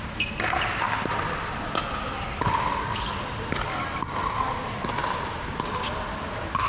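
Sharp pops of a plastic pickleball striking paddles and bouncing on the hard court, at irregular intervals.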